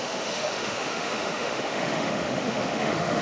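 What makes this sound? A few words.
ocean surf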